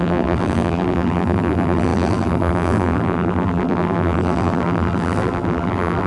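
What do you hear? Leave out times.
Small fishing boat's engine running as it motors along the harbour, a steady drone that slowly fades as the boat moves away.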